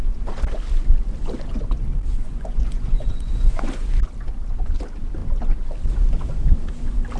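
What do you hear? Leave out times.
Wind buffeting the microphone with a heavy low rumble, over choppy water against a fishing boat's hull, with scattered knocks and clicks.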